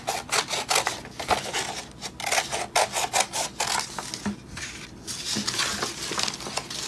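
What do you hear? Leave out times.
Scissors snipping through paper in quick runs of short, crisp cuts, with the sheet rustling as it is handled.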